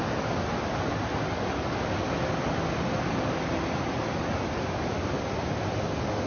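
Steady rush of river water pouring over granite ledges in small cascades and rapids. A short low rumble comes in near the end.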